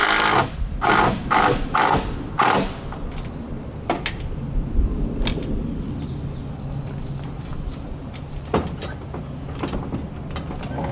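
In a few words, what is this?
drill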